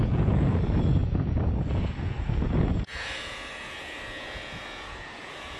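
Gusting wind rumbling on the microphone. It cuts off abruptly about three seconds in, leaving a much quieter, steady outdoor background with a faint hum.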